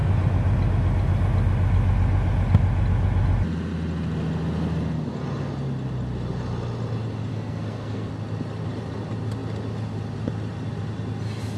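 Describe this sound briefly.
Semi truck's diesel engine running.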